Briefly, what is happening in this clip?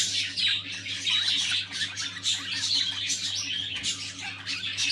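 Mauve clearwing budgerigars chattering and warbling without pause, with squawks and chirps mixed in. A steady low hum runs underneath.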